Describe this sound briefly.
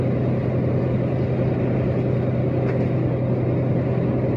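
Truck cab at highway cruising speed: a steady engine drone with road and tyre noise from a wet road.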